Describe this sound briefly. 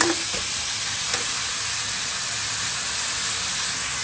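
Sliced meat and chopped garlic sizzling in a hot steel wok while a metal ladle stirs and scrapes through it, with scattered sharp clinks and short squeaks of metal on metal.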